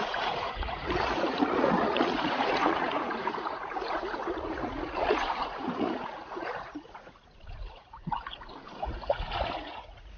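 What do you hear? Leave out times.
Water splashing and sloshing.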